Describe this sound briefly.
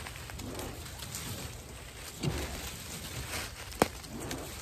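A thin dead sapling being shaken and yanked back and forth by hand: its twigs and branches rattle and rustle.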